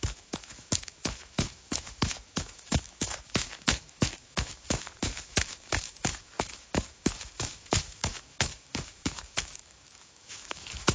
Sound effects > Objects / House appliances
Running on concrete with jump and landing
Thanks. i’ll make it a little scavenger hunt for me
concrete, footsteps, landing, movement, parkour, running, shoes